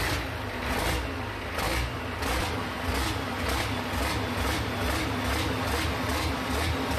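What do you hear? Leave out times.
Engine running at the exhaust pipe, warming up after a pump repair, under a steady low hum with a rhythmic puffing.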